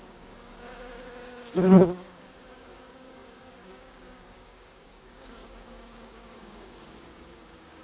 Bees in a bush
Recorded on a Zoom H2N in 4-channel "surround" configuration, wedged carefully into a bush which attracts a lot of bees and other insects for its pollen. Listen out for the bumble bee fly-past at 2m15s!